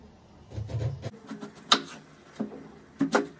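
Kitchen knife chopping through a cabbage onto a wooden cutting board: several sharp chops, starting about one and a half seconds in.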